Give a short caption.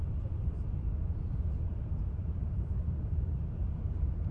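Steady low rumble of a Shinkansen bullet train running at speed, heard inside the passenger cabin.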